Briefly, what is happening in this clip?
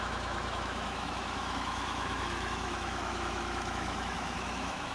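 Small Massey Ferguson tractor's diesel engine running steadily as the tractor drives slowly.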